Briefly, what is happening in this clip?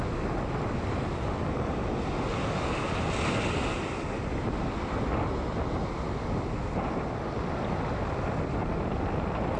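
Sea surge washing and foaming over a rock ledge, with wind buffeting the microphone.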